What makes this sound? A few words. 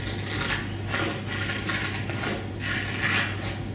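scissors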